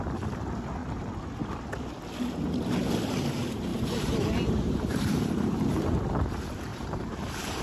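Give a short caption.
A jet ski idling low as it creeps through choppy shallow water, with wind buffeting the microphone in gusts and small waves slapping against the hull.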